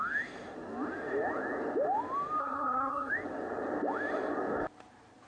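Single-sideband receiver audio from a Yaesu FTDX3000 transceiver's speaker as its tuning knob is turned on the 40-metre band: static with garbled, pitch-shifted voice and several rising whistles as signals slide past, one whistle holding its pitch for about a second. The radio audio cuts off abruptly about five seconds in, leaving a few faint clicks and knocks.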